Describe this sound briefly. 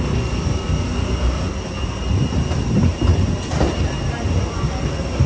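Airliner boarding ambience: a steady low rumble of aircraft and ventilation noise in the jet bridge and cabin.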